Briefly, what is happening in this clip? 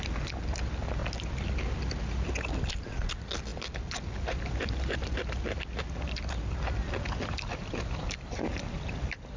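Close-up chewing and lip-smacking of soft stewed pork leg eaten by hand, with many irregular wet mouth clicks and smacks.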